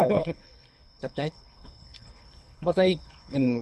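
Crickets chirring in one steady high-pitched note throughout, with short stretches of talk over them.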